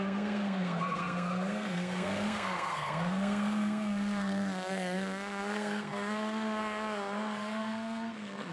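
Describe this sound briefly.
Rally car engines running hard at high revs on a closed road stage.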